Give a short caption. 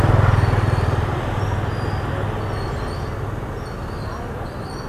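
Outdoor market ambience.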